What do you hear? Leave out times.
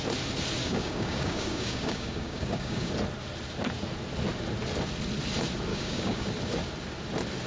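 Steady low rumble inside a car cabin, with scattered sharp taps of rain striking the windshield and body.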